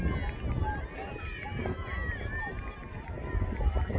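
Spectators at a track meet calling out and talking, several voices overlapping, none of them clear words.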